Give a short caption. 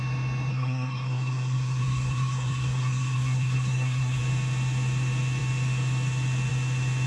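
35-watt diode laser engraver running a light, low-power scoring pass: a loud, steady hum of its fans and air.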